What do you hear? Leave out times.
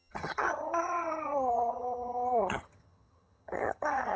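Small Yorkshire terrier vocalizing as if talking.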